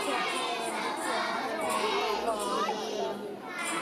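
Many small children's voices at once on stage, a jumble of chattering and calling out, over a murmuring audience.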